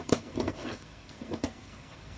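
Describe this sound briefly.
Paper offcut strips and scraps being gathered up by hand off a cutting mat.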